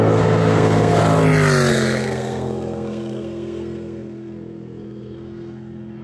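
Racing jet boat's engine passing at speed: loud as it goes by, its pitch drops sharply about two seconds in, then it fades away as the boat runs off.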